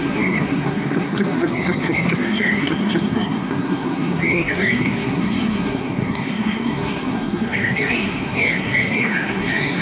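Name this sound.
eagle chick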